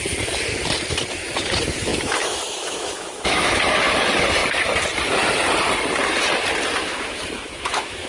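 Footsteps crunching and a plastic sled scraping over snow-covered ice, with wind noise on the microphone. The noise gets louder about three seconds in.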